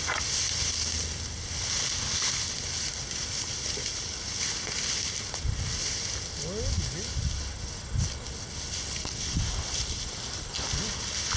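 Tall dry grass rustling and swishing under walking footsteps, in swells every second or two, with a few sharp ticks and faint distant voices.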